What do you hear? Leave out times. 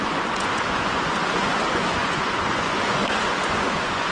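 Steady rushing of a swollen river.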